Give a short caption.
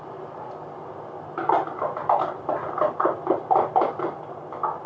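A metal spoon knocking and scraping against a small plastic container, shaking the last of the beaten egg out into the pot.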